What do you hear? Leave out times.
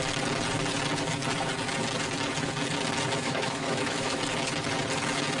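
Rain beating steadily on a glass windowpane: a dense, even patter of countless drop ticks, with a low steady hum underneath.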